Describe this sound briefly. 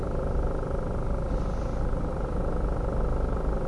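Car engine idling, heard from inside the cabin: a steady low hum while the car stands still.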